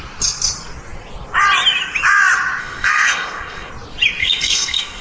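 Crows cawing, three harsh caws in the middle, with smaller birds chirping briefly near the end.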